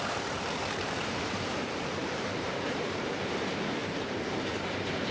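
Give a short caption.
Diesel locomotive approaching and passing through the station at the head of a freight train of tank wagons.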